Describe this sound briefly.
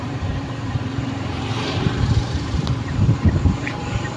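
Steady low rumble of a moving vehicle heard from on board.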